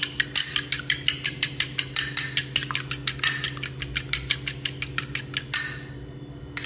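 Metal fork beating eggs in a ceramic bowl: rapid, even clinks of the tines against the bowl, several a second, stopping about five and a half seconds in.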